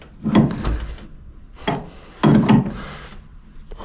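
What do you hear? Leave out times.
Hand tools clunking and knocking on tractor metalwork while a fitting is worked and tightened in a cramped spot: about a dozen irregular knocks, some in quick pairs, with scraping between them.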